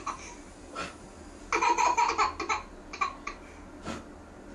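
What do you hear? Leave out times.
Toddler laughing in three bursts.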